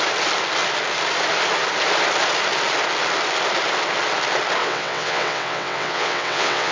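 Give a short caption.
Heavy rain beating on a car's roof and windshield, heard from inside the cabin: a dense, steady hiss.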